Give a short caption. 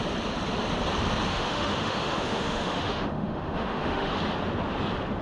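Small rocky brook rushing steadily over little cascades, with wind buffeting the microphone now and then.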